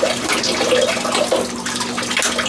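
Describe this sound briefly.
Gas stovetop burners being lit and burning with a steady hiss, with scattered clicks and knocks from the range knobs and pans.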